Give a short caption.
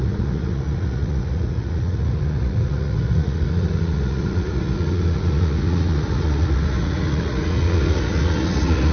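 Steady low drone of a large ferry's engines as the ship comes into harbour.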